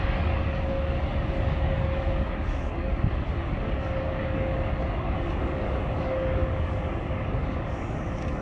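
Boeing 747's four jet engines at takeoff power during the takeoff roll: a steady jet roar with a steady whine running through it.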